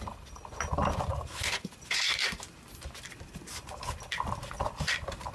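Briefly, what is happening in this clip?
Dog working at an activity toy: scattered clicks, knocks and rattles, some in quick clusters.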